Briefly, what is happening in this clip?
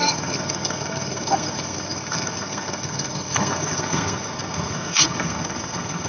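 Tractor engine idling faintly and steadily.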